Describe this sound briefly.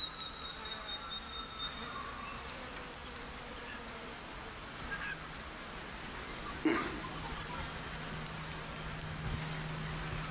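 Insects chirring in one steady high-pitched drone.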